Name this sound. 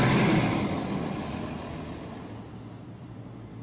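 vehicle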